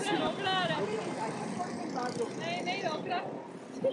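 A man speaking Urdu in short phrases, over steady background noise.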